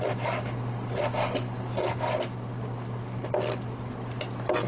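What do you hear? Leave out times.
Kitchen knife slicing peeled squid into long strips on a cutting board: a series of short knife strokes, each ending in a knock on the board, in uneven clusters of two or three.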